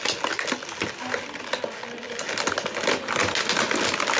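Irregular clicking, crackling and rustling of plastic packaging and small plastic toy pieces being handled and pulled out.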